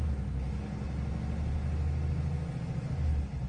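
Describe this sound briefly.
Scania OmniLink I CL94UA city bus heard from inside the passenger cabin, its engine and drivetrain humming steadily.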